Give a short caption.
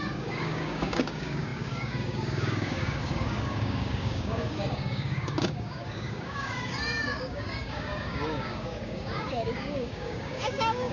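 Crowd of schoolchildren talking and shouting at play, with high voices overlapping throughout. A few sharp knocks stand out over them, and a steady low hum runs underneath.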